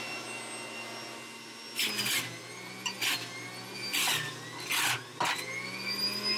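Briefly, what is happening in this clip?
Breville Juice Fountain centrifugal juicer running with a steady motor whine as dandelion greens are pushed down the feed chute.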